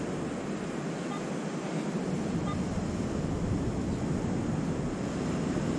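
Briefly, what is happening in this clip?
Surf washing up and receding on a sandy beach in slow swells, with wind on the microphone.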